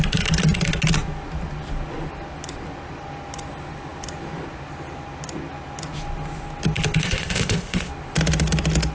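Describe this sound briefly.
Typing on a computer keyboard in two bursts of rapid keystrokes.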